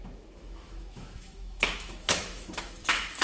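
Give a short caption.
Fancy pigeons.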